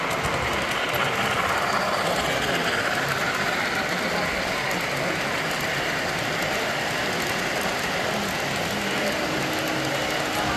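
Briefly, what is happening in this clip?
Three-rail O gauge model steam train and its string of cars rolling past on the track.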